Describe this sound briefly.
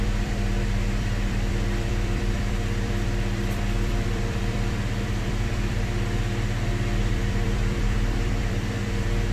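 Steady low electrical hum with an even hiss behind it, unchanging throughout, like a fan or appliance running in a small room.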